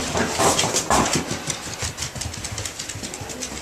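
A Jack Russell Terrier puppy's claws clicking and scrabbling on a bare wooden floor and sill: a quick run of light ticks, with louder knocks right at the start and about a second in, growing fainter toward the end.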